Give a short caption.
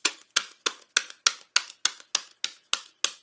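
A deck of tarot cards being shuffled by hand.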